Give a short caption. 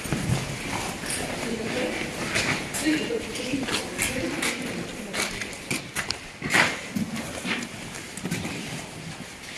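Footsteps on the hard floor of a concrete tunnel: a string of irregular knocks and scuffs, with faint voices in the background.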